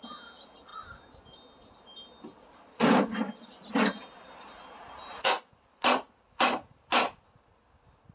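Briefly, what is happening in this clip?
Claw hammer pounding metal on a snapped bolt.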